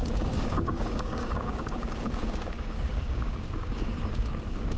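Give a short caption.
A Cube Stereo Hybrid 140 electric mountain bike riding over rocky ground: steady wind rush on a chest-mounted action camera's microphone, with many small rattles and clicks from the bike and the stones under its tyres.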